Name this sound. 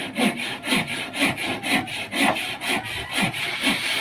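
hand saw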